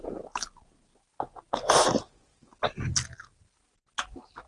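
Soft eating sounds close to the microphone: chewing and fingers working rice on a plate, in scattered small clicks and scrapes. A short breathy burst about two seconds in is the loudest sound.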